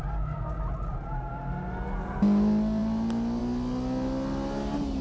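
Engine noise of a car running hard on a circuit, then, about two and a half seconds in, the louder onboard sound of the Spoon Honda S2000's F20C inline-four at high revs, its pitch climbing steadily as it pulls through a gear, with an upshift near the end.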